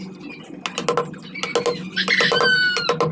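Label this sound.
wood chisel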